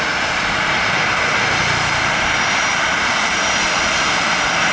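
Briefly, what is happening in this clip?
Jet airliner engines running with a steady high whine over a broad rush, growing gradually louder.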